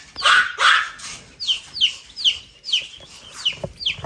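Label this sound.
dog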